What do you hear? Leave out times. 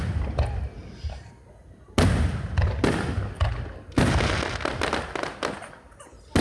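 Aerial firework shells bursting overhead: a run of about seven loud booms, each trailing off into crackle and echo, with short quieter gaps between them.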